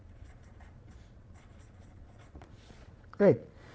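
Pen writing on paper: a string of short, faint scratching strokes as a few words are handwritten.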